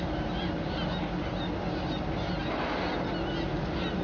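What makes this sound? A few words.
seabirds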